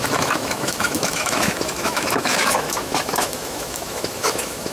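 Food preparation sounds: light clicks and taps of handling cookware and a packet of white sauce as it is poured onto the food, with two sharper knocks about two and a half and three and a half seconds in.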